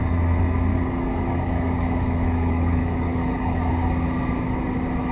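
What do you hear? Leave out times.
Steady drone of a skydiving jump plane's engine and propeller heard inside the cabin, with rushing air from the open door.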